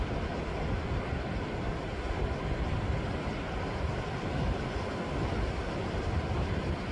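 Sea surf washing against a rocky shore: a steady wash of water noise with an uneven low rumble underneath.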